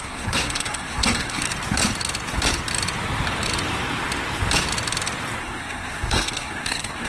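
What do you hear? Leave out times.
Motocross bike being kick-started.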